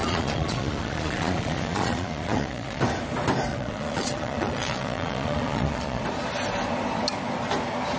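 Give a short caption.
Irregular sharp knocks of a steel cleaver chopping grilled chicken pieces on a steel counter, and the clatter of cooking at an iron griddle, over a steady low street rumble.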